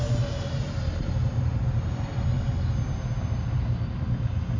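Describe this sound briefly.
Electric ducted fans of a Freewing AL37 RC airliner whining in flight, fading as the plane moves away after a close pass.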